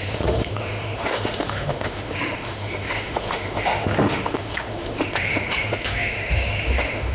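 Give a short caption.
Close-miked eating sounds: wet chewing with small mouth clicks and smacks, and the soft squish of fingers working rice and fish on a steel plate, in a scatter of irregular little clicks.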